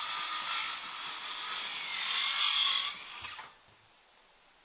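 Power saw cutting through a wooden siding board: a steady high-pitched whine and hiss that stops a little over two and a half seconds in, then quiet.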